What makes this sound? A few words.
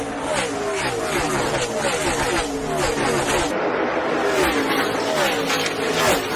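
race car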